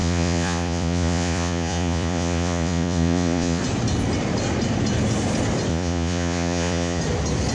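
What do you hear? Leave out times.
Double-stack container well cars rolling past at a steady speed, with a continuous loud rumble of steel wheels on rail and clattering clicks as the wheels cross rail joints.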